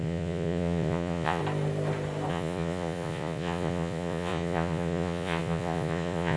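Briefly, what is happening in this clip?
Candy Grand'O Vita front-loading washing machine turning its drum during a wash tumble.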